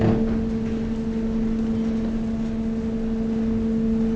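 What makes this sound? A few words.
compactor press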